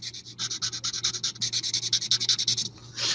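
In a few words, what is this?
marker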